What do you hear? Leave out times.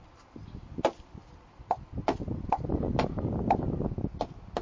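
A calabash gourd being knocked and handled: about a dozen sharp knocks, the first few spread out.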